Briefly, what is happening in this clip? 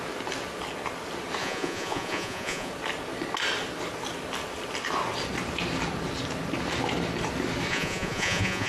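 A person biting and chewing tandoori chicken lollipop, with sharp wet mouth smacks and clicks.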